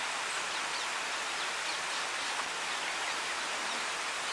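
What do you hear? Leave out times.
Steady rushing of flowing water, as from a stream or weir.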